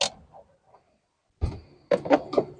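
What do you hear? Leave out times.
Sharp plastic clicks and knocks as a dashboard wiring connector's clips are pried loose and the dash panel is shifted.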